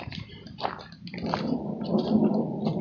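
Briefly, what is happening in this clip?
Footsteps crunching on a leafy, twig-strewn forest trail.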